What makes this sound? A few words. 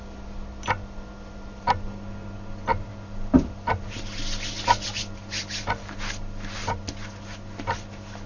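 clock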